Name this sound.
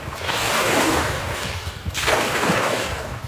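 waves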